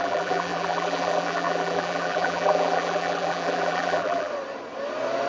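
A steady machine hum with a whine over it, which sags and dips briefly about four and a half seconds in and then comes back.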